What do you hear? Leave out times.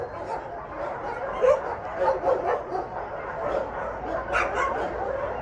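Many dogs barking and yipping, short overlapping barks keeping up continuously.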